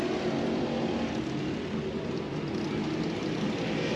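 Loud, steady drone of engines running, even and continuous with no clear revving up or down.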